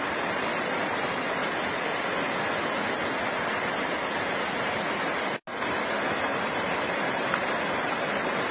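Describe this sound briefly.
Flowing water, a steady, even rush.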